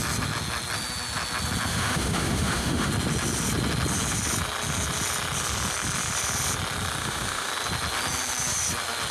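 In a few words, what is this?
rotary tool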